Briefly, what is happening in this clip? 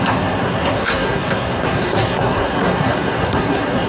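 Cleaver chopping roast meat on a thick wooden chopping block: a series of sharp, irregularly spaced knocks, over steady street noise.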